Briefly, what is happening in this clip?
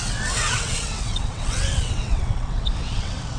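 Mobula 8 micro FPV drone's motors whining in flight over rushing wind noise, the pitch rising and falling constantly with the throttle.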